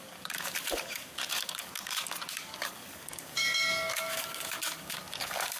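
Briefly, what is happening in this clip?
Toy foam-dart gun being fired and handled.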